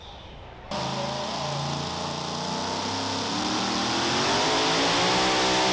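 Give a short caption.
Supercharged engine of a modified pulling tractor at full throttle under load.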